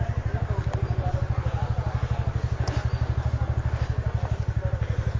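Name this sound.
scooter engine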